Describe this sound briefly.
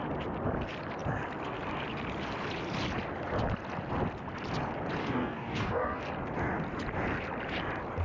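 Whitewater from breaking surf churning and splashing around a camera held at water level, with a steady rush and many short splashes.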